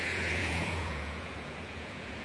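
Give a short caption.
Street traffic.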